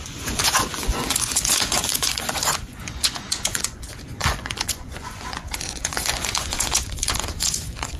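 Fingers picking and crinkling at the glued top of a 1990 NFL Pro Set trading-card pack wrapper, with scattered faint crackles and small tearing sounds as the old, tightly stuck seal resists ripping.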